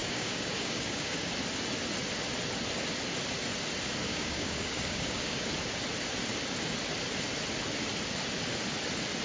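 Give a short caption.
Steady, even rushing of a shallow river pouring over rocks and small cascades.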